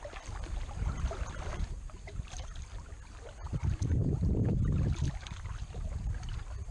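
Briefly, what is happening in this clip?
Kayak paddle strokes dipping into calm water.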